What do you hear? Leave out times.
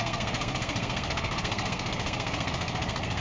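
Engine-driven portable rice thresher running while threshing, with rice stalks being fed into its drum.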